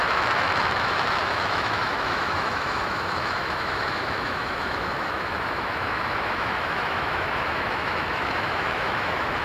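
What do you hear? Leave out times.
RS-25 liquid-hydrogen/liquid-oxygen rocket engine firing steadily in a ground hot-fire test.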